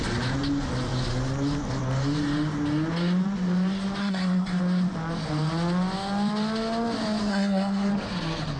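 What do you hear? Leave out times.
Volvo drift car's engine revving up and falling back over and over through a tandem drift, with a steady hiss of tyres sliding on the wet track.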